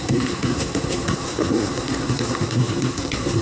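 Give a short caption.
A string of faint, irregular small clicks and ticks from a precision screwdriver driving self-tapping screws into a 3D-printed plastic case.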